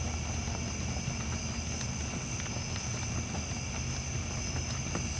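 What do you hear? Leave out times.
Night insects chirring steadily at a constant high pitch over a low steady hum, with only faint soft thuds from a horse trotting in sand footing.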